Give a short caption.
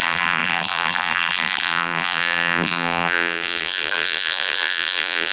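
Handling sounds from a Husqvarna 701's hard plastic airbox as the heat sensor is fitted into its pre-drilled holes.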